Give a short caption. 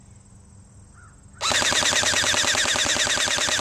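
Colt M16 airsoft rifle firing.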